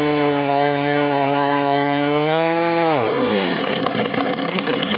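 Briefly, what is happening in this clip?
Large two-stroke chainsaw cutting into a big tree trunk at full throttle. The engine note sags and revs back up several times as the cut is worked.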